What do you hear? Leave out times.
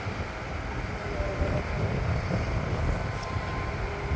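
Diesel engine of a tracked excavator running steadily, a continuous low rumble.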